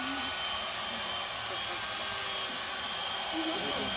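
Chainsaw running steadily at constant speed: a high, even whine over a hiss.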